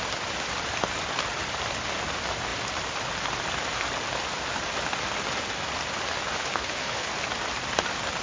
Hiddenseer Str., Berlin, Germany - Autumn rain falls onto knotweed leaves in the Hinterhof
Steady rainfall recorded with the microphones on the ground sheltered under Japanese knotweed leaves. Two year ago there was a cherry tree is this Hinterhof. It provided much tasty fruit. Sadly it began to lean over and was cut down; almost the only act of gardening that has ever happened here. Now Japanese knotweed has taken over. Such an invasive plant.